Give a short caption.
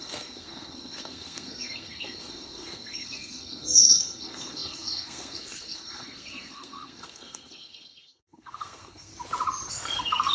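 Forest ambience: a steady high-pitched buzz with small pulses over it, scattered bird chirps and the light patter of steps on dry leaf litter.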